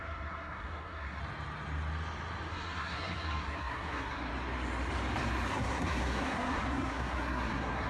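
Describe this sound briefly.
Steady low rumble of street traffic.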